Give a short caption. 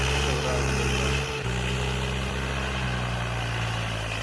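Tractor diesel engine labouring under heavy load while dragging a disc harrow, its pitch wavering up and down.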